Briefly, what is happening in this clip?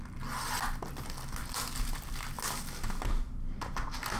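A sealed box of trading cards being opened.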